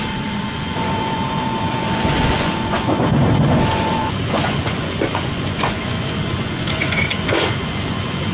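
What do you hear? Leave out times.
Military transport aircraft noise edited in three parts.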